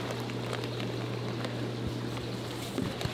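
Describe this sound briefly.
Plastic fish bags rustling and crinkling as they are handled and lifted out of a shipping box.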